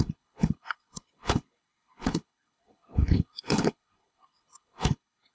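Computer keyboard keystrokes: about a dozen irregularly spaced clacks of typing, with short pauses between them.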